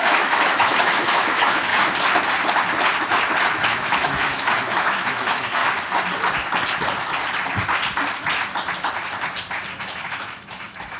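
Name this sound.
applause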